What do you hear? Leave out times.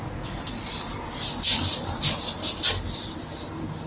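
Feet scuffing and crunching on loose gravel as two people grapple, in irregular bursts.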